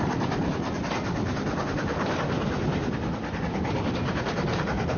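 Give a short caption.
A steam-hauled heritage passenger train running, heard from an open carriage window: a steady rumble of the carriages with a rapid clatter of wheels over the rails.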